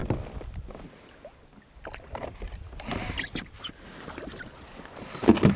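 Knocks and rattles of fishing gear being handled in a plastic kayak: a landing net moved about and a fish measuring board pulled out and laid across the deck, the loudest clatter near the end.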